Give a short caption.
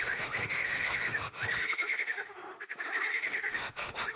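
Frog chorus: many frogs croaking at once in rapid pulsed trills, continuous and dense.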